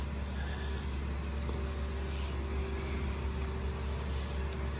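Engine running steadily: an even low rumble with a steady hum over it, with no change in speed.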